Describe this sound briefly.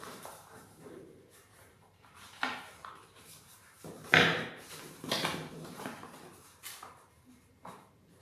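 Paper rustling and crackling as a sheet is folded and creased by hand, in irregular crinkles with short pauses.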